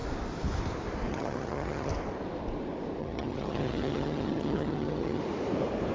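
Surf washing up a sandy beach: a steady rush of small breaking waves, with wind buffeting the microphone.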